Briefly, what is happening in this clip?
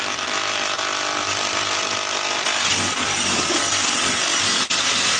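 A woodworking power tool running continuously with a steady motor hum and a rough hiss of wood being cut.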